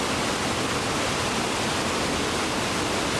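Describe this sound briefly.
A large waterfall pouring down onto boulders and cascading over rocks: a loud, steady rush of falling water.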